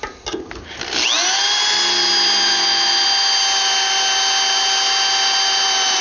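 A few light knocks, then a corded power drill spins up about a second in and runs with a steady whine, drilling a hole through an aluminium loading ramp.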